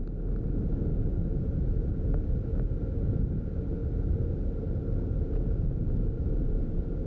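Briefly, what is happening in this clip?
Steady low road-and-engine rumble of a moving vehicle, with wind buffeting the camera microphone and a faint steady whine above it.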